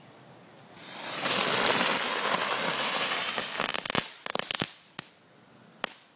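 Crackle jack firework going off: a loud rushing hiss for about three seconds, then a fast string of sharp crackles, and two last single pops.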